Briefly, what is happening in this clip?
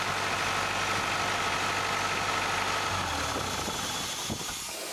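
Sullair portable air compressor's diesel engine running steadily with an even hum.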